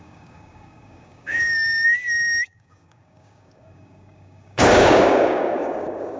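A loud high whistle, held about a second with a brief break, to stop a deer. About two seconds later comes a single shot from a Savage Model 116 rifle in 6.5x284, the loudest sound, its echo fading over about two seconds.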